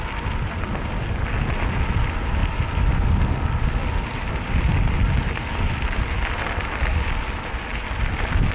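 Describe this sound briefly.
Wind buffeting an outdoor microphone during a trail ride.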